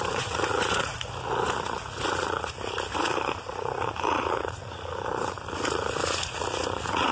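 Gray domestic cat purring right against the phone's microphone, a steady low purr that swells and fades with each breath, about one and a half times a second. Near the end comes a brief louder rustle as its fur rubs against the phone during head bumps.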